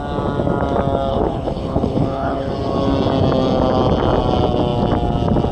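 Two-cylinder petrol engine of a radio-controlled P-51 Mustang scale model running steadily in flight, getting louder about three and a half seconds in as the plane passes closer. Wind knocks on the microphone come through over it.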